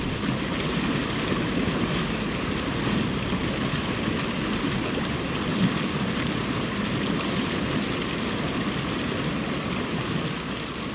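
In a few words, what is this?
river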